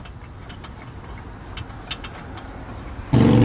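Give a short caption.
A few sharp metallic clinks from the adjustable wrench on the hitch bolt as the bike carrier's swing arm is fastened into the receiver.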